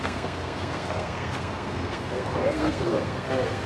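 People talking indistinctly, mostly in the second half, over a steady low background rumble.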